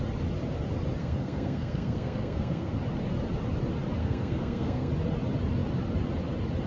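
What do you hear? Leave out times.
Steady low rumbling noise with no distinct events, even in level throughout.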